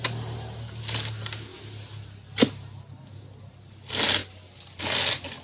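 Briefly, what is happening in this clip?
Chisel-tipped harvesting pole knocking and scraping against the stalks and frond bases of oil palm fruit bunches as they are pried loose: a string of sharp knocks.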